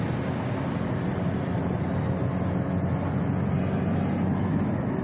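Steady road and engine noise of a car driving along at speed.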